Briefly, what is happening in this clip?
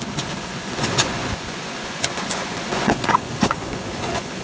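Machete chopping into the soft, fibrous white core of a plant shoot.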